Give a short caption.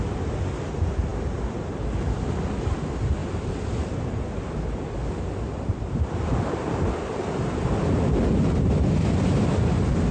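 Storm surf surging and breaking against a stone harbour sea wall, with wind buffeting the microphone.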